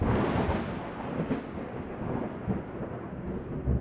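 A thunderclap breaks just after the start, then rolls on as a long rumble that slowly fades, with a second sharp crack about one and a half seconds in.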